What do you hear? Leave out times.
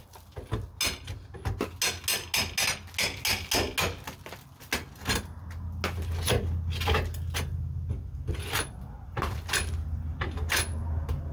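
Hammer blows chipping hardened mortar out from around a window frame in a stucco wall.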